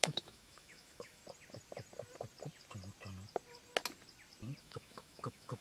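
Bamboo trigger sticks of a brick deadfall trap being handled, giving two sharp clicks, one just after the start and one about four seconds in. An insect chirps faintly and evenly behind them, about four pulses a second.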